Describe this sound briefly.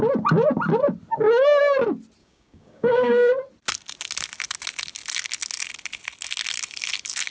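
Series of pitched squeaks that glide up and down as a fingertip is rubbed across a slatted blind.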